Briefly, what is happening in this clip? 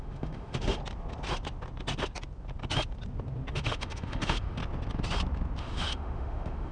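Hand-tool work on a window frame.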